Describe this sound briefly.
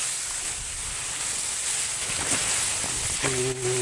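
Tall grass leaves rustling and brushing against the phone as someone pushes through the growth: a steady dry hiss.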